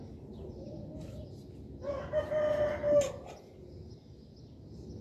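A rooster crows once a little before the middle, one drawn-out call of about a second and a half. Small birds chirp faintly throughout.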